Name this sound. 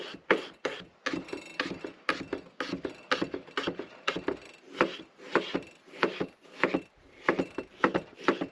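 knife chopping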